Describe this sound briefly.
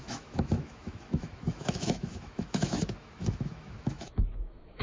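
Domestic cat biting and chewing the edge of a corrugated cardboard box.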